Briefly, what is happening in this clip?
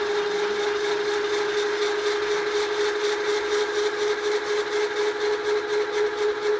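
Electric rotary auger drill running: its electric motor and gearbox turning a spiral auger down into the earth, with a steady whine.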